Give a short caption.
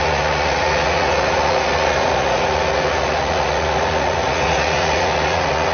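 Diesel engine of heavy earthmoving equipment running steadily and loudly while clearing trees.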